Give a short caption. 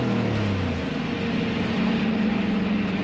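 Supercharged drag race car's engine under hard acceleration on a pass.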